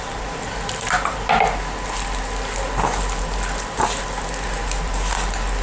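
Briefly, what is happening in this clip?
A hand working flour and warm water into a soft, sticky dough in a stainless steel bowl: faint squishing, with a few light clicks and knocks against the bowl.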